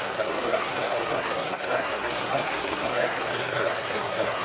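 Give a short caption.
C&O 614 4-8-4 steam locomotive letting off steam with a loud, steady hiss, with no exhaust beat.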